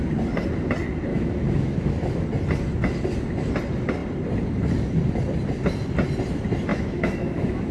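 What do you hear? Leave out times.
Passenger train coaches running past close by, their wheels clicking over the rail joints in an irregular rapid series.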